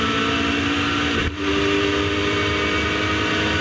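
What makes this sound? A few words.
race car engine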